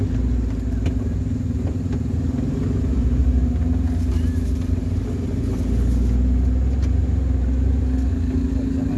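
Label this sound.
car engine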